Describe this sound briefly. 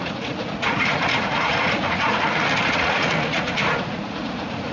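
Irregular sharp cracks or bangs over a steady background hiss, about half a dozen spread through the stretch.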